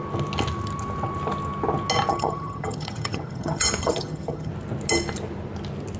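A hand mixing raw mutton chops into a thick spice paste in a glass bowl: soft wet rustling, with about three sharp ringing clinks against the bowl.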